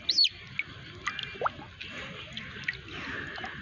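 Shallow pond water dripping and sloshing faintly as a fish stirs in it, with scattered small splashes. A few short, high chirps that fall in pitch cut through, the loudest near the start.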